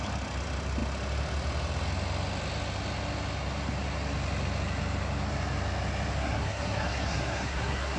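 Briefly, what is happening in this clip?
Tractor diesel engine running steadily, a deep low drone with noise above.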